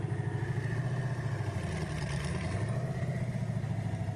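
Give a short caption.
Hennessey Venom GT's twin-turbo V8 idling steadily and loud, with a steady high whine above the engine note.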